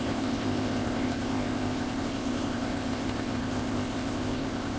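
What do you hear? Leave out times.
Airplane engine running at high power to drive wind through a metal tunnel onto a fence panel: a loud, steady drone with rushing air, first at 90 mph wind.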